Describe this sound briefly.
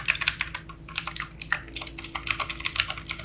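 Typing on a mechanical computer keyboard.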